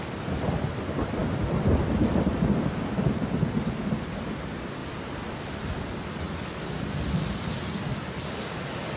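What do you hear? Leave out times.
Thunderstorm.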